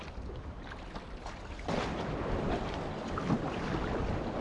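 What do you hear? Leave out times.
Sea water splashing and lapping around a kayak as it is paddled, with wind on the microphone.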